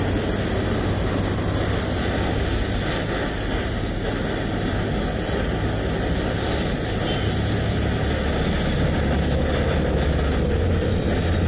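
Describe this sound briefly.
Oxy-fuel gas welding torch flame hissing steadily as filler rod is fed into the weld pool.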